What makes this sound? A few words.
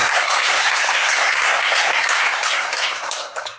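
audience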